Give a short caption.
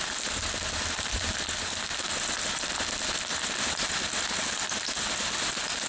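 Chive pancakes sizzling steadily in hot oil in a frying pan, a fine, even crackle of spitting oil.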